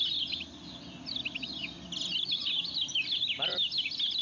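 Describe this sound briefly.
Several caged kecial kuning, small white-eyes, chirping together in a continuous, busy chorus of short, rapid, high-pitched notes.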